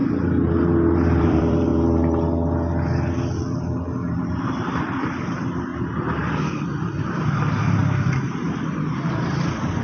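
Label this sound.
engine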